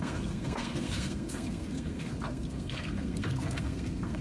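Small waves lapping against the hull of a small fishing boat: irregular soft slaps and drips over a low rumble.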